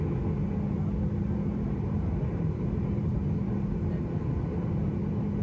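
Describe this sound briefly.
Steady cabin noise inside a Boeing 737 MAX 8 taxiing, with its CFM LEAP-1B engines running at taxi power. It is a constant rumble with a low steady hum, and the level does not change.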